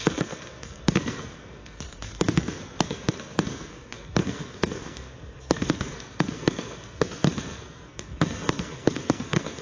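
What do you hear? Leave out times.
Fireworks going off in quick succession.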